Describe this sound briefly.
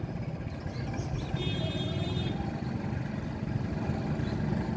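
Motorcycle engine running steadily in busy street traffic.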